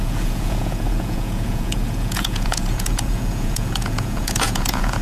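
2001 GMC Sierra's 5.3-litre V8 idling steadily, heard from inside the cab. From about two seconds in there are scattered light clicks and taps.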